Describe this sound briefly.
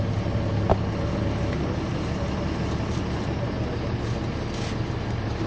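Caterpillar C13 ACERT diesel engine of a NABI 416.15 transit bus running at a steady speed, with no revving.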